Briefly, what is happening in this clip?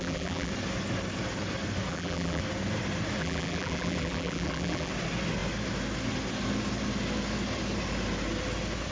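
Supercharged 540 cubic-inch big-block Chevy V8, with a belt-driven blower and twin carburettors on top, running loud and steady on an engine dyno.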